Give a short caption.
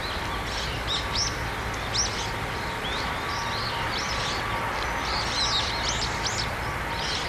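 Small birds chirping and twittering over a steady distant hum.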